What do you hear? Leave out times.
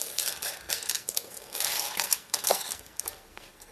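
Rapid crinkling and rustling of paper and plastic with many light clicks and taps, as the folded paper instruction leaflet from a Kinder Joy egg is opened out and the small plastic toy handled.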